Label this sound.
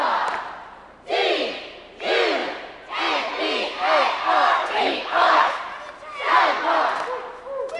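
cheerleaders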